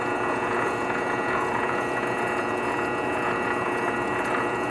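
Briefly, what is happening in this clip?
Grizzly lathe running steadily with a painted MAPP gas bottle spinning between centres, a constant machine whine made of several steady tones.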